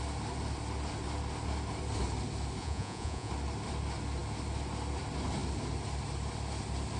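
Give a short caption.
Tractor's diesel engine running steadily with an even, pulsing low rumble, powering a five-fan paddy thresher.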